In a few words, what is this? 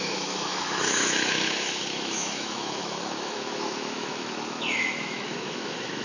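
vehicle engine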